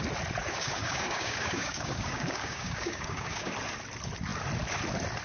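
Lake water splashing as a swimmer kicks and strokes, with wind noise on the microphone.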